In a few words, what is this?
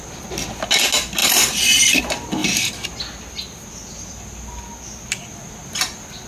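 handling noise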